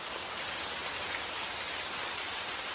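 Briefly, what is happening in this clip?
Steady rain: an even hiss with sharp ticks of individual drops scattered through it.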